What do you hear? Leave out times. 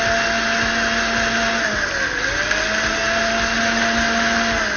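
Electric juicer-blender motor running, grinding green chutney of coriander, mint, green chillies and yogurt.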